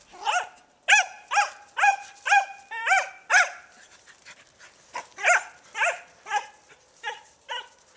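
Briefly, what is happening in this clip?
Dogs barking in play.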